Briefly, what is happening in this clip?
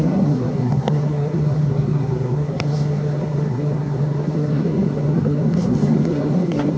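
Caterpillar 320C hydraulic excavator's diesel engine and hydraulic pump running, heard from inside the cab, with a steady whine while the arm and bucket are worked.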